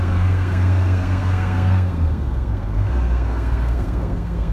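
Land Rover Defender 110 engine running under way, heard from inside the cab. A little over two seconds in, its steady low note drops to a lower pitch.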